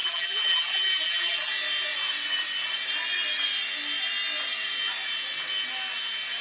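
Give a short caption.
Blade mSR micro RC helicopter in flight: the high-pitched whine of its small electric motors and spinning rotor, wavering up and down in pitch as the throttle changes.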